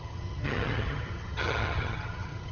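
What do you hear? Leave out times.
2009 Honda Accord's trunk release answering the remote's trunk command.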